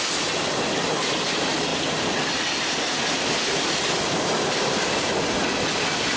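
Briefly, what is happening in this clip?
Norfolk Southern coal train's open hopper cars rolling past at speed, steel wheels running on the rails.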